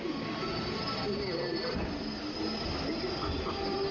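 Spaceship Earth's Omnimover ride vehicle running along its track: a steady low rumble with a thin, steady high-pitched whine above it.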